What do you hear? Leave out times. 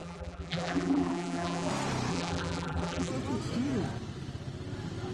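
Quad bike (ATV) engines running and revving up and down at low speed, with people talking.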